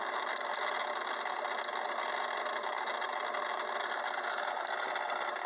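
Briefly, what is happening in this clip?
A 6-inch Craftsman lathe set up for gear cutting, running steadily with a continuous mechanical whir.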